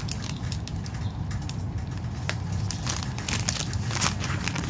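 Plastic packaging pouch of a phone case crinkling in the hands as it is turned over, with scattered light crackles.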